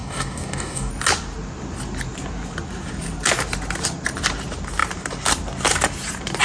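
Cardboard sleeve and plastic case of a silicone ice pop mould set being handled and opened: light rustling with sharp clicks and taps, one about a second in, then a run of them from about three and a half seconds in.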